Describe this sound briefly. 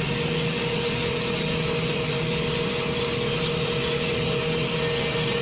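Electric vegetable slicer running: a steady motor hum and whir with a constant pitch.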